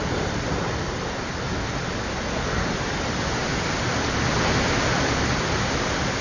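Steady rushing noise of wind, swelling slightly about four and a half seconds in.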